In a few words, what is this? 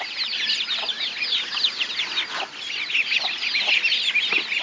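ducklings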